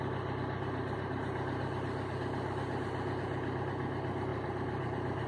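VW Amarok diesel engine idling steadily at about 900 rpm, heard from inside the cab.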